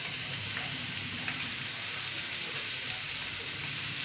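Paneer cubes and capsicum steadily sizzling in a frying pan on a gas burner.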